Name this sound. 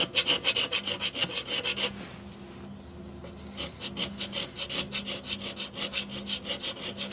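hand scraper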